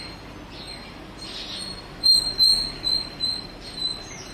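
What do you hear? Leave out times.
Birds chirping.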